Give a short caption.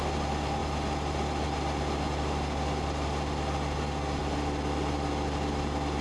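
Cessna 172's piston engine and propeller droning steadily at a constant setting, with no change in pitch.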